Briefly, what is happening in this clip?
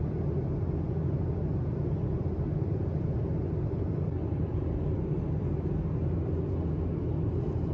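Steady cabin noise of a Boeing 737-800 in cruise: the even rush of airflow and the CFM56 engines heard from a window seat, loud and low.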